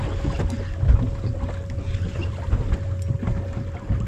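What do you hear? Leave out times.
Steady low hum of a boat's engine idling, with wind on the microphone.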